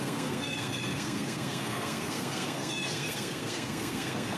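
Outdoor ambience: a steady low background rumble with short, high, slightly falling chirps scattered through it every second or so.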